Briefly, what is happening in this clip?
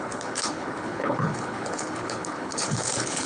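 Hands handling a boxed tarot deck and its packaging: a few light taps and clicks.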